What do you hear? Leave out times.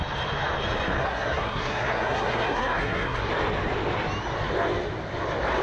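Avro Vulcan delta-wing bomber flying past.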